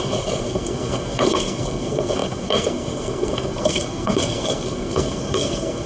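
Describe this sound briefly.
Wooden chopsticks clicking and scraping against a bowl while stirring sauced instant yakisoba noodles, in irregular taps throughout.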